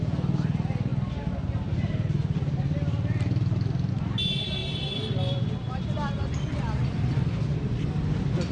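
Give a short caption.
Busy street ambience in a crowded market lane: passersby talking and motor vehicles running over a steady low rumble.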